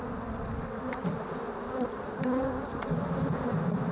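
Honey bees buzzing around an open hive, single bees humming close by now and then. A few sharp clicks and knocks come from the wooden hive frames being handled, the loudest about two seconds in.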